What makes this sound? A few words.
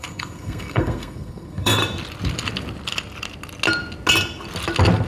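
ice cubes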